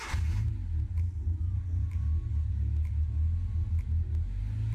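1999 Honda Civic VTi's 1.6-litre VTEC four-cylinder engine starting, catching at once and settling into a steady idle heard inside the cabin. The engine is running on a freshly installed aftermarket idle air control valve, and its idle climbs a little near the end.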